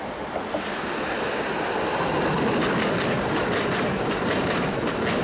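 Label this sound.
tram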